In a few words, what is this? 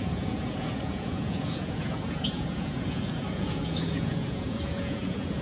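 animal call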